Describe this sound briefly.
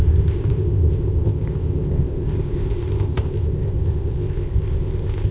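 Steady low rumble with a low droning hum underneath.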